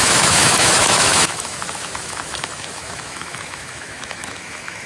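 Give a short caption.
Hail pelting a blossoming peach tree and a grassy slope: a dense hiss of small impacts with many sharp ticks.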